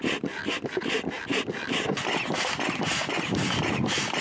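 Foot bellows pump being stepped on quickly to inflate an inflatable dinghy: a rapid, even run of air puffs and creaks, about three or four strokes a second.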